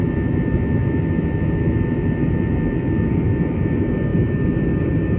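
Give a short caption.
Jet airliner's turbofan engines heard from inside the cabin during the climb after takeoff: a steady, loud rumble with a steady high engine whine over it.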